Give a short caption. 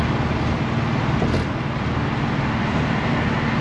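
A 1960 Edsel Ranger cruising steadily at freeway speed, around 55 mph, heard from inside the car: a continuous low drone of engine, tyre and wind noise.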